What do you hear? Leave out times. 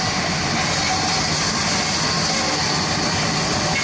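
Large vertical band saw running steadily.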